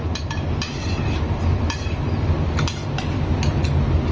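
Metal spoon clinking and scraping against a stainless steel bowl, in a scattering of short light clicks, over a steady low rumble.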